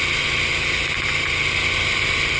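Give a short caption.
Inboard engine of an Eliminator Daytona speedboat running steadily underway, with wind and water rushing past.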